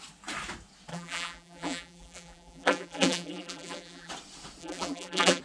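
Scattered light knocks and clicks of hand tools being handled at a stopped metal lathe, irregular, with the loudest ones about three seconds in and again near the end.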